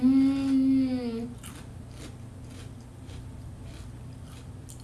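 A woman hums one long, pleased 'mmm' with her mouth closed for about a second and a half, then chews wavy potato chips with faint, scattered crunches.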